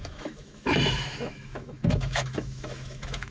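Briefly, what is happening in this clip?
Irregular knocks, thumps and scrapes of a small electric water heater's plastic casing being handled and lifted onto its wall mounting.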